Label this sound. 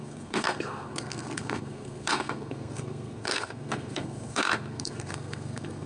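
plastic jars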